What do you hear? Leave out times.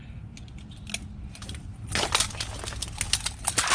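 Shallow pond water sloshing and splashing as a small snakehead is lowered back into the water by hand and released.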